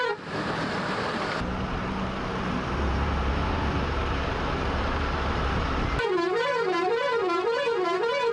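Bus horn sounding a warbling tone that swings up and down about twice a second, heard briefly at the start and again for the last few seconds. In between comes the steady low rumble and rattle of the bus driving on a rough mountain road.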